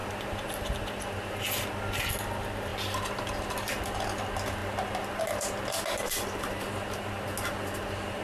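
Clear plastic bottle parts being handled and fitted together, giving scattered light clicks and crinkles, the loudest cluster about five and a half to six and a half seconds in, over a low steady hum.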